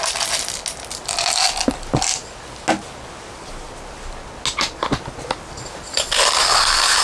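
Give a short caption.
Coffee beans rattling into a hand coffee grinder as they are poured from a jar. A few clicks follow as the crank is fitted.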